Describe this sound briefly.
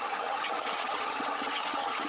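Twigs, branches and dry leaves crackling and snapping as hikers push through dense undergrowth, many short sharp clicks over a steady drone.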